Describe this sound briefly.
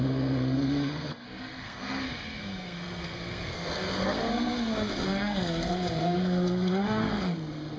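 Rally cars on a gravel forest stage, one after another, the first a Subaru Impreza WRC: engines revving up and down through gear changes as each car passes.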